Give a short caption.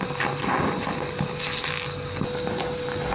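Gas torch flame hissing steadily while brazing, with a thin filler rod tapping and scraping at the joint in many small clicks and knocks.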